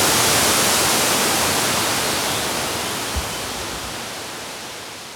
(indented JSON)
{
  "title": "Sasino, forest road - trees quivering in the wind",
  "date": "2013-06-29 10:58:00",
  "description": "a bunch of tall trees, mainly birch, swayed severely in the wind producing beautiful, intricate noise. a few birds were able to break through with their chirps but other than that the hiss was overwhelming the sound scape. no processing was done to the recording except 80Hz LPF turned on in the recorder in order to prevent wind blasts.",
  "latitude": "54.77",
  "longitude": "17.74",
  "altitude": "12",
  "timezone": "Europe/Warsaw"
}